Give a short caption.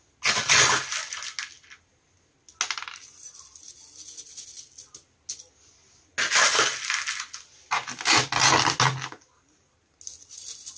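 Small stones of dark gravel topping poured from a metal spoon into a plant pot around a succulent, clinking and rattling in irregular bursts with quiet gaps between.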